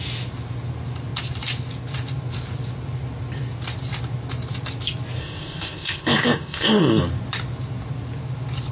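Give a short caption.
Tarot cards being shuffled by hand, a run of light snapping clicks over a steady low hum.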